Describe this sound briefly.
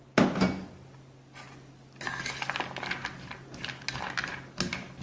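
A metal spoon stirring candied fruit and chopped nuts in a stainless-steel bowl, with irregular clinks and scrapes against the bowl.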